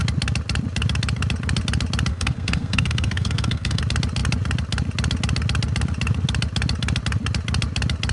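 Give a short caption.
A 2003 American Ironhorse Texas Chopper's carbureted 107 cubic inch (1,762 cc) S&S V-twin is idling through its Martin Brothers exhaust.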